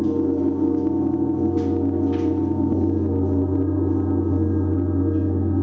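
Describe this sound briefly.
Large planetary gong tuned to Jupiter, played continuously with a mallet in a gong bath: a dense, unbroken wash of many overlapping ringing tones at a steady loudness, kept going by soft repeated strokes.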